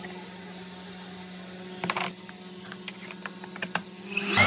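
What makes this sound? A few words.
vacuum cleaner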